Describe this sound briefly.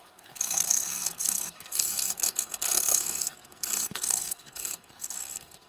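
Milling machine end mill cutting a flat into a metal tool holder in short stop-start runs.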